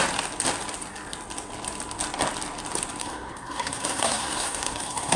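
Plastic packaging and fabric of a garment rustling as it is handled, with a sharp crinkle just after the start and then softer, intermittent rustling.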